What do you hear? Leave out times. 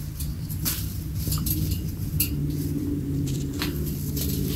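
A parrot's beak biting and working a grape.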